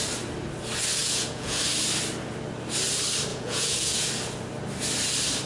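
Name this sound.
clothing rubbing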